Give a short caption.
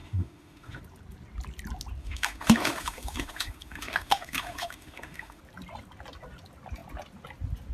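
Hot-spring water in an outdoor footbath sloshing and trickling as feet move in it, with irregular small splashes.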